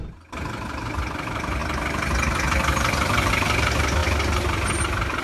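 Engine of a vintage American car running steadily at idle, heard close up, after a brief silence at the start.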